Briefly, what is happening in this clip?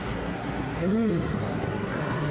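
Street traffic noise: motorcycles and cars going past in a steady din.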